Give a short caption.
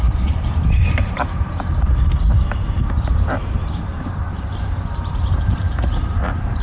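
Scattered clicks and knocks of hands working on a hard plastic tool box lid, pressing a small round LED marker light into its drilled hole.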